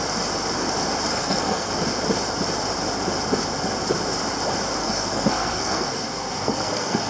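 Water rushing and splashing along a sailboat's hull and wake as it makes way through light seas, with wind buffeting the microphone; a steady rush with small scattered splashes.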